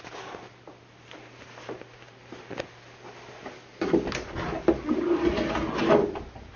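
An interior closet door being opened about four seconds in: a few sharp clicks and knocks from the door and its knob, with rustling and handling noise over a couple of seconds.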